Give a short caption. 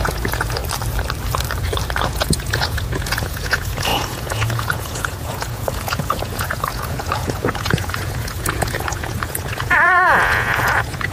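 Dachshunds licking newborn puppies clean: a steady patter of faint wet licking and smacking clicks.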